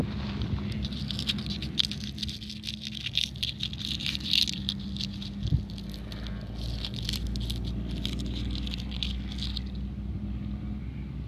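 Dry papery husk of a husk tomato (Physalis ixocarpa) crackling as it is crushed and torn open by hand, a dense run of crisp crackles that stops about nine and a half seconds in. Under it runs a steady low hum.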